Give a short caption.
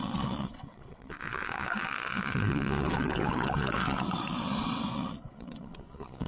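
Underwater scuba breathing.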